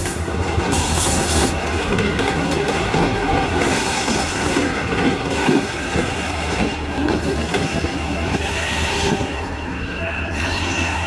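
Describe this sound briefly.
Freight cars of a train (covered hoppers and high-cube box cars) rolling past slowly. Their steel wheels click over the rail joints, with a metallic rattle and several spells of high wheel squeal.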